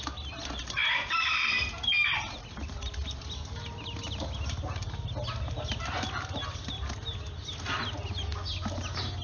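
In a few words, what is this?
rooster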